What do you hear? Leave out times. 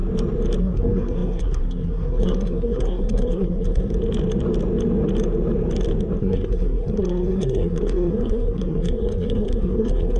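Steady wind rush on a bike-mounted camera's microphone with tyre noise on asphalt, from a road bicycle riding at about 37 km/h. A constant light rattle of small clicks runs through it.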